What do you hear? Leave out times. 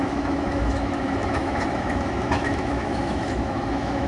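Tracked hydraulic excavator's diesel engine running with a steady drone while working broken rock. Sharp knocks of rock being struck cut through it.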